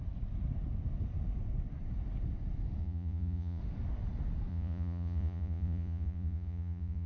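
Wind buffeting the microphone in a steady, loud low rumble, over the wash of breaking surf.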